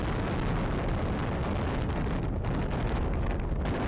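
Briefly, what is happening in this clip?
Wind buffeting the microphone of a Hero Honda CBZ 150cc motorcycle at riding speed, with the single-cylinder engine running underneath. A loud, steady rush with no let-up.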